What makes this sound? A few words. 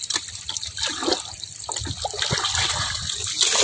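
water flow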